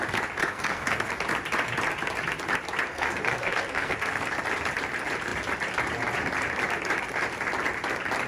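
Sustained applause from a large audience, many hands clapping steadily.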